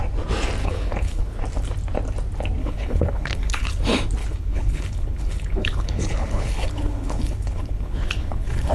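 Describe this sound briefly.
Close-up eating sounds of a man chewing a mouthful of rice and dal with his mouth, with irregular wet smacks and clicks and a few louder bursts. Fingers squish and mix rice on the plate alongside.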